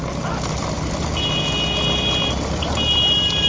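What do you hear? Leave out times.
A high-pitched vehicle horn sounds in two long, steady blasts over a continuous low rumble of vehicles.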